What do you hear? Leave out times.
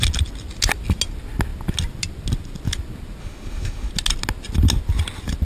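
A small sheet of Imron-painted aluminum can being uncrumpled and flattened out by hand close to the microphone: irregular sharp crinkling and crackling clicks.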